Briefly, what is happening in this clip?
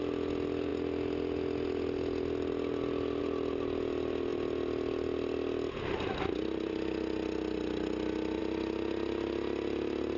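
Sodi rental kart engine heard close from onboard, droning steadily at racing speed. Its pitch drops and climbs slowly as the kart slows for corners and accelerates out.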